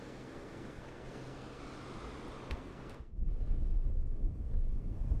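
Wind and water noise aboard a sailboat, with a steady low hum underneath. A little under three and a half seconds in it changes abruptly to louder wind buffeting on the microphone, a heavy low rumble.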